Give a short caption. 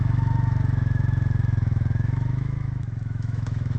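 Four-wheeler (ATV) engine running steadily, its pitch dipping and coming back up a few times as the throttle changes.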